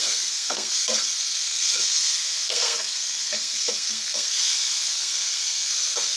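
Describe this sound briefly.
Snake gourd seeds with garlic, onion and green chillies sizzling in mustard oil in a metal kadai, a steady hiss as the seeds give off their water.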